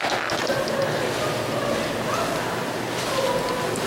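Steady background noise of distant street traffic coming in through broken windows, with a few soft knocks and rustles right at the start.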